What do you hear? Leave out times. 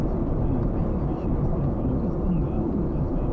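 Steady low rumble of a car's engine and tyres at road speed on asphalt, heard from inside the cabin.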